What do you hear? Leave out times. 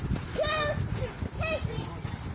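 A horse walking on soft, muddy ground, its hooves giving low thuds.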